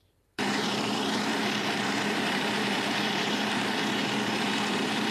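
A loud, steady whirr like a small electric motor, with an even hum under a rushing hiss. It starts abruptly just under half a second in.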